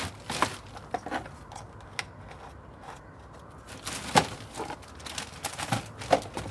Poznan, balcony - sorting trash
sorting trash and flattening plastic bottles before taking out the garbage.
Poznan, Poland